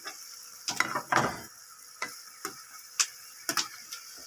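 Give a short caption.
A spatula stirring and scraping through thick simmering curry in a frying pan, with scattered knocks and scrapes against the pan.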